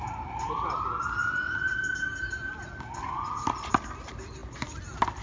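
An emergency-vehicle siren wailing, its pitch rising, holding high, then rising again. From about three seconds in, several sharp smacks of a handball being hit and striking the wall.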